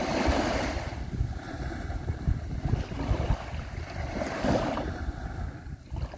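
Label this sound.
waves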